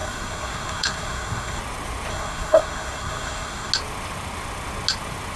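Short, sharp clicks as a finger taps the LG T385's touchscreen: two about a second apart, a softer, lower blip a little past two and a half seconds in, then two more about a second apart.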